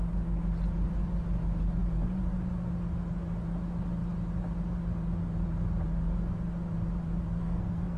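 Steady low hum of a car with its engine or ventilation running, heard from inside the cabin: one constant drone over a low rumble.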